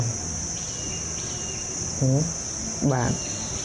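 Steady, high-pitched drone of an insect chorus from the surrounding trees, unbroken throughout, with a man's voice speaking two brief words near the end.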